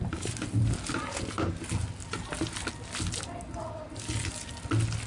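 A hand squeezing and mixing thick gram-flour batter with mashed potato and soya chunks in a bowl: irregular wet squelches and sharp clicks, the loudest about one and a half seconds in.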